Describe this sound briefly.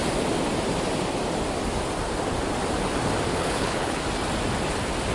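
Strong surf breaking on a sandy beach, mixed with wind rushing over the microphone.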